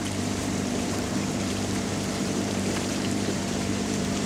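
Outboard motor of a coaching launch running steadily at an even speed: a constant engine hum with water noise along the hull.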